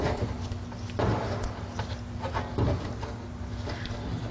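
Small metal clicks and clatter of a carburetor linkage lever being worked loose by hand, with two sharper clicks about a second and a half apart.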